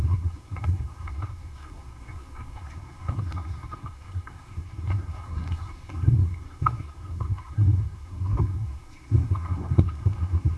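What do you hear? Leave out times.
Kayak being paddled on choppy water: water slapping against the hull as a low, uneven rumble, with splashes and drips from the double-bladed paddle.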